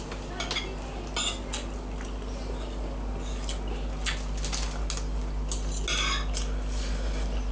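Forks and spoons clinking and scraping against plates as two people eat, with a few sharper clinks, over a steady low hum.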